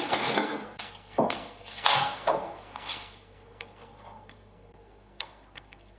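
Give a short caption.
Festool plunge router running with a steady high whine.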